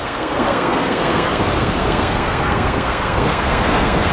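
Rough sea surf washing and breaking close by, with strong wind buffeting the microphone. The noise stays steady throughout, heaviest in the low rumble.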